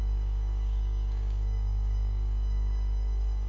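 Steady low electrical mains hum, with a faint steady high-pitched whine above it.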